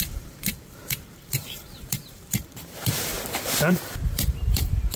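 Tent pegs being hammered into the ground: a run of sharp knocks about two a second, pausing briefly a little past halfway.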